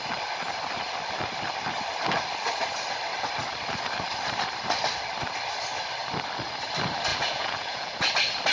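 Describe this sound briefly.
Passenger train carriage running along the track.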